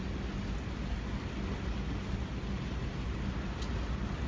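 Steady low rumble of a car heard from inside its cabin, with an even hiss of wind and road noise over it.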